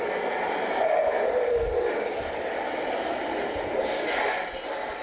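Radio-controlled Kenworth tractor-trailer model driving, its steady droning engine sound gliding down in pitch about a second in.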